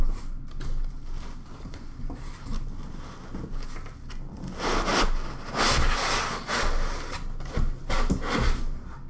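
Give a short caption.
Cardboard shipping box and foam packing being handled and opened by hand.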